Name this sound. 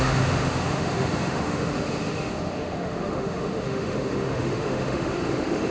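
truck engine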